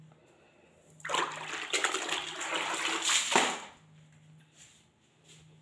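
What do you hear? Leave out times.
Water splashing and sloshing as a floor cloth is rinsed in a plastic bucket of water.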